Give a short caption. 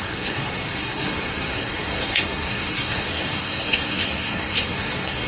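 People eating by hand: scattered short smacks and clicks of chewing and of fingers and food on plates over a low steady hiss.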